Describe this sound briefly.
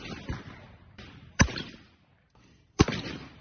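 Shotgun shots at clay targets.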